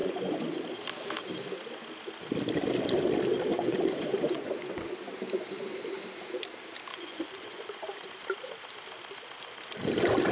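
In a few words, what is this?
scuba bubbles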